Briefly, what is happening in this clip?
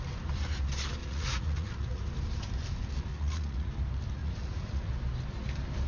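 A cleaver chopping roast meat on a wooden chopping block.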